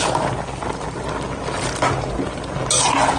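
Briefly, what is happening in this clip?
Cooking utensils clinking and scraping against the side of an aluminium pot while stirring cabbage and macaroni soup, over a steady simmering bed. The knocks come irregularly, about a dozen, thinning out after the first two-thirds.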